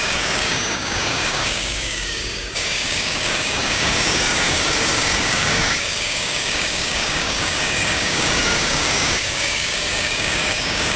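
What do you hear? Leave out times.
Angle grinder with an abrasive cut-off disc cutting through a steel saw blade: a loud, continuous grinding with a high whine. Several times the load eases briefly and the whine glides back up in pitch.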